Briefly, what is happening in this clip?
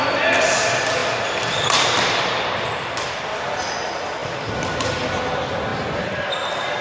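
Badminton rally: rackets striking the shuttlecock in short sharp cracks at irregular intervals, with players' footfalls thudding on the wooden court. Chatter from people around the hall runs underneath.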